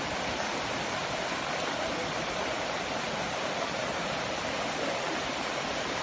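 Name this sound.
waterfall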